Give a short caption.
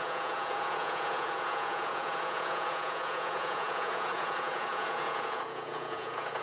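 Milling machine's gear cutter cutting a tooth space in a steel gear blank: a steady cutting noise over the hum of the running spindle.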